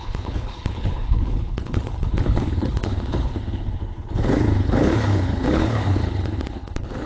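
Honda NX 150's single-cylinder four-stroke engine running at idle just after starting on freshly changed oil, with a louder stretch about four seconds in and a few sharp clicks.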